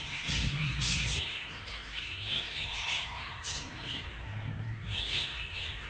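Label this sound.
budgerigar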